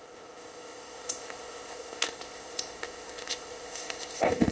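Scattered light clicks and taps from a phone being handled, then a louder knock near the end as it is set down on the cloth-covered work surface.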